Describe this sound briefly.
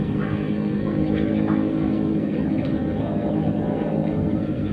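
A motor running steadily at an even pitch, a constant droning hum.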